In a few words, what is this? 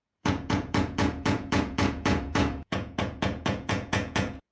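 hammer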